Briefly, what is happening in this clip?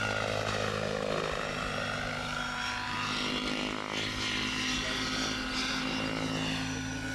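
Goblin Kraken 700 electric radio-control helicopter in flight.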